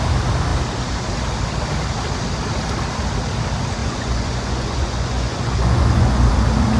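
Steady rushing of water from a nearby small waterfall (weir), with a deeper rumble that swells about five seconds in.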